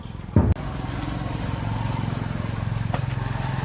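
An engine running steadily, its low hum growing louder after about half a second. A brief low thump about half a second in is the loudest sound.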